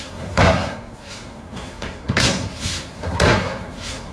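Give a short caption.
Long wooden rolling pin, wrapped in a sheet of dough, knocking and thudding on a wooden worktable as the dough is rolled out, in an irregular run of thuds.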